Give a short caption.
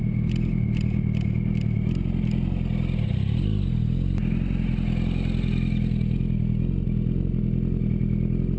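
Yamaha YZF-R1 inline-four sportbike engine running close by: a steady idle.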